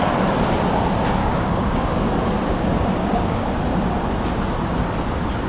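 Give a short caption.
Steady city street noise: road traffic, with a Keihan commuter train on the elevated railway overhead.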